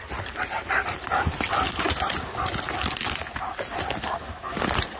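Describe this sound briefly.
German shepherd panting in quick rhythmic breaths after running, with dry twigs and forest litter crackling underfoot.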